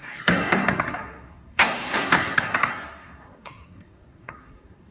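Foil-faced exhaust heat shield sheet crinkling and rustling loudly as it is handled around a muffler, in two bursts about a second each, followed by a couple of faint clicks.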